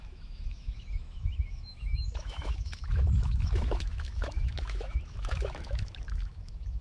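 A hooked crappie splashing and thrashing at the water's surface beside a kayak as it is drawn in to be landed. The splashing starts about two seconds in as a quick run of sharp splashes and lasts until near the end.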